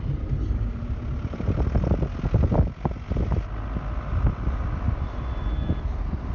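Vehicle driving along a road, heard from on board: a steady low rumble of engine and road noise, with a cluster of sharp knocks and rattles about one and a half to two and a half seconds in.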